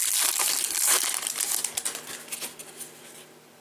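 Plastic wrapper of a 2020 Topps Gallery baseball card pack crinkling as it is opened by hand. The crinkling dies away about three seconds in.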